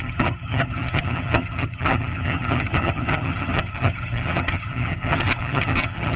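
Heavy wind buffeting on a boat-mounted camera's microphone, with rushing water and repeated spray hits from a small sailing boat sailing fast in very strong wind, about 35 knots. The sound starts suddenly and stays loud throughout.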